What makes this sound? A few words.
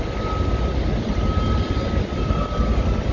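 reversing alarm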